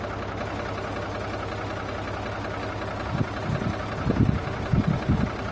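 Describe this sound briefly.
Cummins NHC250 six-cylinder diesel engine of a 1967 Ford 850 grain truck running.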